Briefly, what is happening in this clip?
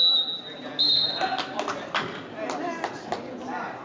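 Wrestling referee's whistle.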